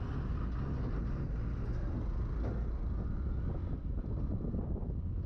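Hero Xpulse 200 motorcycle's single-cylinder engine running steadily while under way, with road noise.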